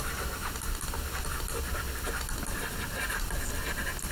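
Stylus clicking and tapping on a tablet screen while writing by hand: a faint, irregular series of light clicks.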